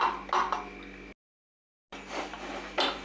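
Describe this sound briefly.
Hands kneading soft dough in a steel plate: irregular slaps, squishes and sharp knocks against the metal, over a faint steady hum.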